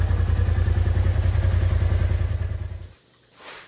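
Polaris RZR Pro XP's turbocharged twin-cylinder engine idling with a steady low pulse, cutting off abruptly about three seconds in. Faint clatter follows.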